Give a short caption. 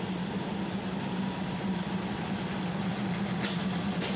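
Diesel railcar passenger train rolling past as it departs: a steady diesel engine hum under a rumbling of wheels, with sharp clicks, often in pairs, as the wheels cross rail joints.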